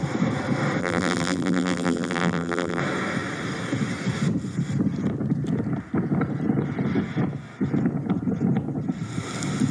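Wind buffeting a police body camera's microphone beside a highway, a loud, steady rumbling noise mixed with road traffic. The higher hiss thins out in the middle and returns near the end.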